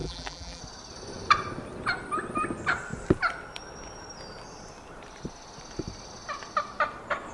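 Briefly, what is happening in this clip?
Wild turkey calling: runs of short, sharp clucking and yelping notes.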